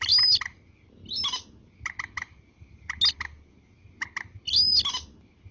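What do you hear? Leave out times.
Bird-lure recording of rail calls, sintar crake mixed with moorhen (mandar), made for night mist-netting. The calls come as many short, sharp notes in quick, irregular succession, some gliding in pitch, over a faint steady high tone.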